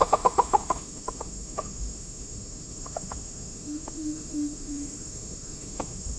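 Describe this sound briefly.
Red junglefowl clucking.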